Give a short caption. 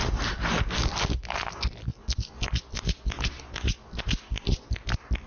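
Hands rubbing and squeezing thick facial-cleanser foam close to the microphone: wet squishing and crackling of bubbles.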